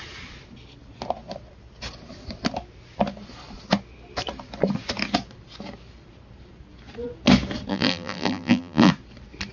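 Thin clear plastic deli-cup lid being handled and pressed onto its cup: a run of crackles and sharp plastic clicks, with the two loudest snaps near the end.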